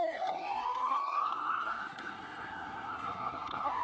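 A siren wailing in a slow cycle: its pitch falls, climbs for about two seconds, then slowly falls again.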